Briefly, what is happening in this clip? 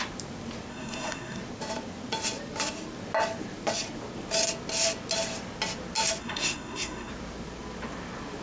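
Kitchen utensils clinking and scraping against a frying pan and a ceramic bowl as a stir-fry is served out of the pan.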